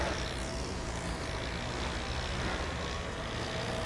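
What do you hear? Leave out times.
Kingsong S19 electric unicycle rolling over grass, its hub motor giving a faint steady whine over a low rumble of tyre and wind noise.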